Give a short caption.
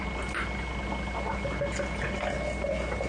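Beer being poured from a glass bottle into a tilted glass, very faint.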